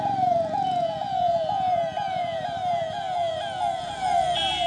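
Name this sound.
siren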